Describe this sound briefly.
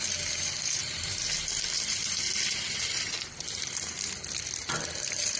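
A thin stream of water hissing and spattering on wet grass and a serval's fur, with a few short knocks.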